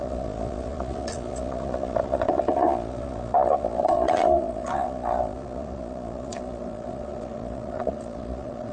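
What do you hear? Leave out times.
Eating sounds.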